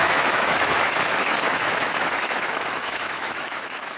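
Large seated audience applauding, a dense patter of many hands clapping that fades out gradually toward the end.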